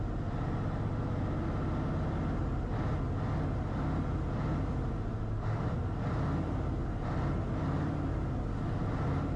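Mitsubishi Fuso truck's 8DC9 twin-turbo V8 diesel running steadily at idle, heard from the cab, while its air compressor builds up brake air pressure before the parking brake is released.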